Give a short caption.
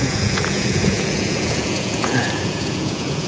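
Steady outdoor background noise.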